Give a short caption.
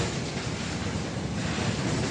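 A 71-605A tram running along the track, heard from inside the passenger car: a steady rumble of wheels and running gear, with a few sharp clacks over the rails.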